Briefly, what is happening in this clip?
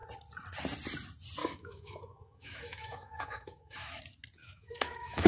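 A Greater Swiss Mountain Dog chewing and crunching hard, frozen bread, with sharp clicks and crunches.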